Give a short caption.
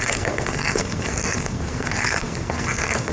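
A screw being driven by hand with a screwdriver through a metal angle bracket into a window frame: faint, irregular creaks, scrapes and small clicks that come in bunches with each turn of the hand.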